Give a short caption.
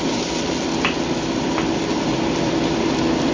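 Shrimp sizzling as they start to fry in a hot nonstick pan, stirred with a wooden spatula that clicks and scrapes against the pan.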